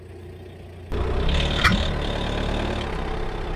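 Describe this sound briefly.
A car tyre rolling slowly over and crushing a run of objects in turn, with several separate bouts of crunching and cracking and sharp snaps.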